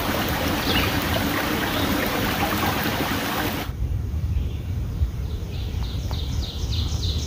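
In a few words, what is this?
stream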